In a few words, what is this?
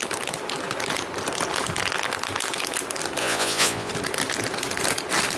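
plastic packaging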